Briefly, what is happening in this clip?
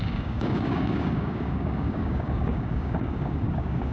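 Fireworks going off: scattered sharp bangs and cracks.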